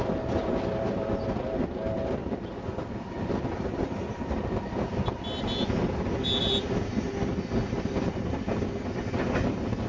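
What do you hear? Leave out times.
Passenger carriages of a train hauled by steam locomotive 3642 running along, heard from an open carriage window: a steady rumble with wheels clicking over the rail joints.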